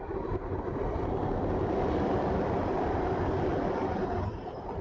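GWR Intercity Express Train (bi-mode IET) passing close by at speed on its underfloor diesel engines: a rush of wheel and engine noise that builds, holds loud as the carriages go past, and drops off about four and a half seconds in.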